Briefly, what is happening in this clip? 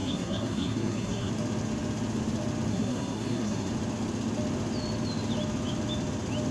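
Steady hum of a State Railway of Thailand ALS diesel locomotive idling while the train stands still.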